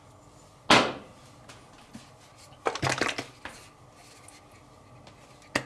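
Kitchen containers and utensils being handled while sauce ingredients go into a bowl: a sharp knock about half a second in, a short run of rattling clicks around two and a half seconds in, and a single click near the end.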